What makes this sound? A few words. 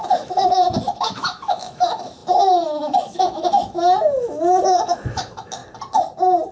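baby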